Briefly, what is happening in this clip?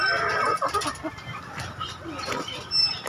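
Flock of caged Lohmann layer hens clucking and calling over one another.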